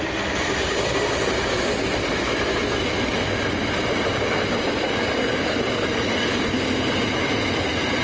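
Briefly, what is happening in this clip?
A loaded freight train's wagons rolling past, their wheels clacking over the rail joints.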